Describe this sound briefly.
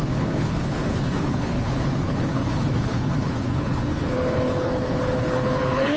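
Ferrari F12berlinetta's 6.3-litre V12 with a Novitec exhaust, heard from inside the cabin, accelerating hard through the gears.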